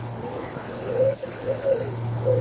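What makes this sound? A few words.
birds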